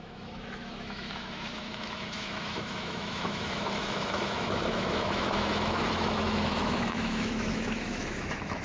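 A small Nissan hatchback driving slowly through a wide muddy puddle, its engine running and its tyres splashing through the water. The sound grows louder as the car comes closer and is loudest about five and a half seconds in.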